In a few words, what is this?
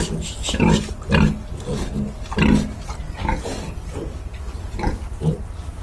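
pig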